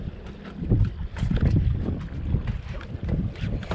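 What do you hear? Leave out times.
Wind buffeting an action camera's microphone on an open boat, a low uneven rumble that swells and eases, with a few light knocks.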